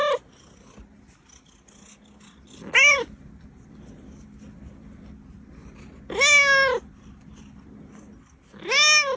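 Tabby cat meowing: the tail of one meow at the start, then three more a few seconds apart, each rising and falling in pitch, the one about six and a half seconds in the longest.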